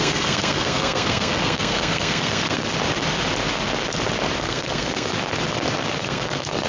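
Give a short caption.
Heavy rain falling on a city street, with a dense scatter of close drop hits.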